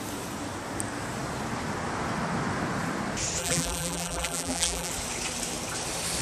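Steady outdoor background noise with a low rumble, heard through a phone microphone carried while walking. A high hiss comes in about halfway, and there are a few sharp knocks, the loudest about four and a half seconds in.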